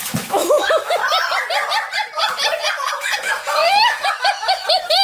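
High-pitched laughter in a rapid, unbroken string of short 'ha-ha' bursts, about four to five a second, rising sharply near the end.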